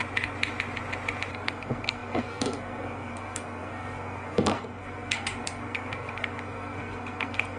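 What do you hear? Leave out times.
Screwdriver scraping and clicking against the plastic housing of a solar post light while prying out its glued-in solar panel: a run of small scrapes and clicks.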